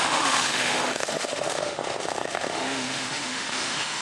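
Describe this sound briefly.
Rally car engines under hard acceleration through a hairpin, the engine note climbing and dropping with gear changes.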